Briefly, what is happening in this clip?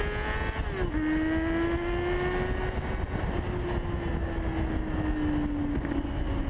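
A 2004 Yamaha R6's inline-four engine under way.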